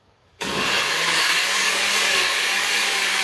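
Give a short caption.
A short click.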